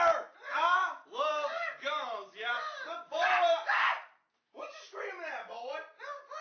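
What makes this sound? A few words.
human voice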